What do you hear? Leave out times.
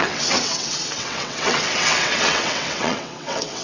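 Metal baking tray being handled and slid onto the rack of an electric tabletop oven: a few light knocks and rubbing over a faint hiss.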